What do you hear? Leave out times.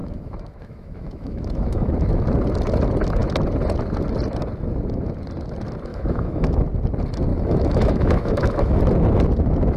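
Mountain bike riding fast down a rough dirt trail: tyres rattling and clicking over roots, stones and dirt, with wind buffeting the microphone.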